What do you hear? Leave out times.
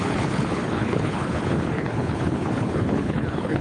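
Bajaj Pulsar 220 single-cylinder motorcycle running at road speed, with wind rushing over the handlebar-mounted phone's microphone.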